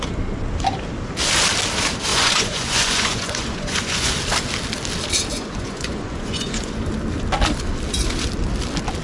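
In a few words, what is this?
outdoor ambience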